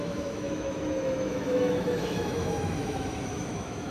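NS double-deck electric train pulling into the platform, wheels rumbling on the rails, with a whine that falls steadily in pitch as the train slows.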